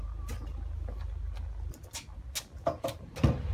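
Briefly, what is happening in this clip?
Scattered knocks and clicks of timber being handled and set in place, over a low steady rumble.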